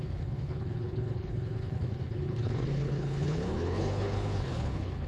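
Polaris ATV engine running at low revs, then rising in pitch about halfway through as the quad accelerates away, holding at the higher pitch near the end.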